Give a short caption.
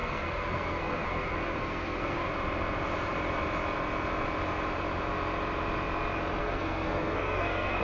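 Honda CRF250L single-cylinder motorcycle engine, fitted with a PowerBox exhaust header, running under way, its pitch rising and falling with throttle and gear changes. Wind rushes over the microphone.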